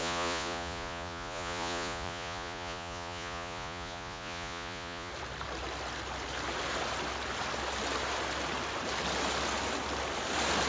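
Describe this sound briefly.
Small choppy lake waves lapping and splashing against a rocky shoreline: a steady wash that swells again and again as each wave breaks on the rocks.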